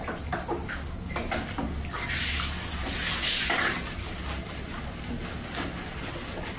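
Hands scrubbing shampoo lather into a wet dog's curly coat: soft wet rubbing and squelching with scattered small taps, strongest in the middle.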